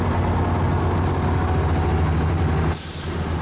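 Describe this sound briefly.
MARC diesel passenger locomotive running with a steady low engine drone.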